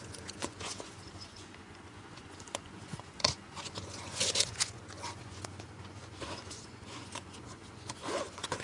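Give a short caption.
Irregular small clicks, taps and short scrapes of a cobbler handling and working on a shoe, over a low steady hum.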